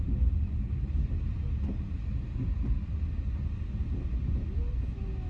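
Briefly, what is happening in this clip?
Passenger train running on its rails, heard from inside the carriage as a steady low rumble.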